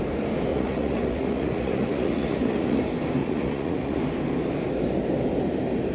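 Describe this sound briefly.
New York City subway train running in the station: a loud, steady rumble with no pauses.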